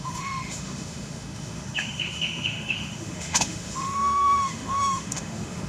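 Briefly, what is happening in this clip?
Birds calling: short arched whistled notes, often in twos or threes, with a couple of quick chirping trills, over a steady low background rumble.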